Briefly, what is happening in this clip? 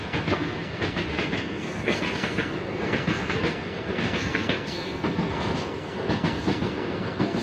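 Long goods train of covered freight wagons rolling past at speed: a steady loud rumble with a repeated clickety-clack of wheels over the rail joints.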